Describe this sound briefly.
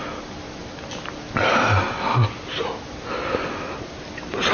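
A man breathing hard and noisily through the mouth in a few short rushes of air.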